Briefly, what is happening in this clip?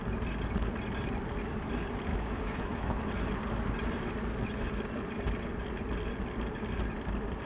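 Continuous rumble and rattle of a bicycle rolling over rough, cracked city pavement, carried into a bike-mounted camera.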